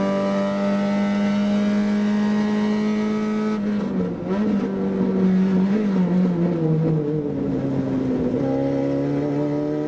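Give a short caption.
TC 850 race car's engine heard from inside the cockpit, running hard with its pitch climbing slowly along the straights.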